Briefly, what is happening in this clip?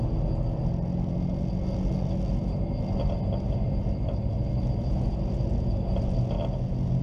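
Ice-racing car's engine heard from inside its stripped, roll-caged cabin, running hard with its revs rising and falling repeatedly.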